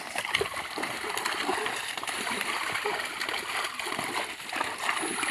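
Shallow river water splashing as people and cattle wade through it, with voices in the background.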